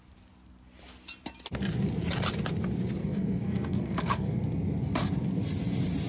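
Dry casting sand pouring out of a tipped steel drum into a metal tub: a steady rushing rumble that starts about a second in, with a few sharp knocks along the way.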